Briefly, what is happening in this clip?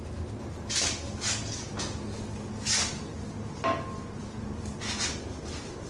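A few short swishes in the tiled room as a urinal is being cleaned with neutralizer.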